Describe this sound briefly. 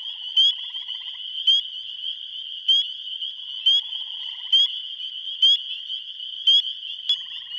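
Spring peepers calling in a dense chorus.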